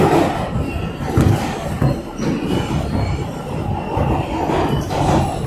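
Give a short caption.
New York City subway train running through an underground station, heard from inside the car: a steady high wheel squeal against the rails, with irregular clanks and knocks from the wheels and running gear.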